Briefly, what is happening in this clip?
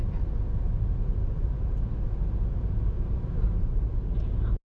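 Car cabin road noise while driving: a steady low rumble of tyres and engine heard from inside the car.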